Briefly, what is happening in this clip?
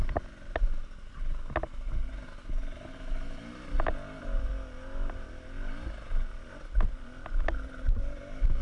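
Dirt bike engine running at low, varying revs under a steady low rumble, with sharp knocks and clatter from the bike over rough trail.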